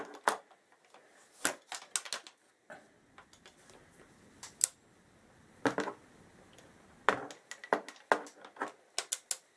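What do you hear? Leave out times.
Socket ratchet clicking in short bursts as the rocker cover bolts of a motorcycle V-twin are wound in.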